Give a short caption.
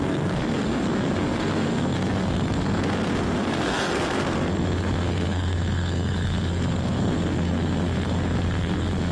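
Light propeller plane's engine droning steadily, heard inside the cabin as a loud, continuous low hum under a rushing noise.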